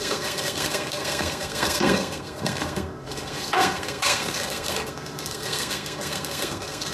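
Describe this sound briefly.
Containers and bottles being set back into a refrigerator's plastic door bins and shelves: scattered clatters, knocks and clinks.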